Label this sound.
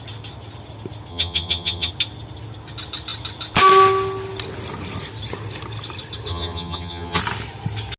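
air rifle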